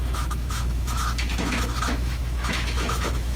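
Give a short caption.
Black marker writing on paper: a string of faint scratchy strokes.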